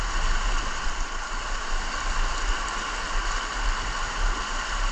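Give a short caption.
Shallow river rushing steadily over rocks and riffles, with a low rumble underneath and a few dull knocks.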